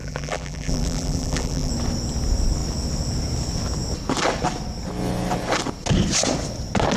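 Footsteps and scuffing on pavement over a steady high-pitched whine, with a few louder knocks and scrapes in the second half.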